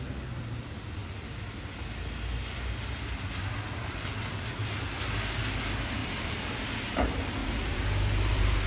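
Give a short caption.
MAN Lion's City GL articulated bus passing on a wet road.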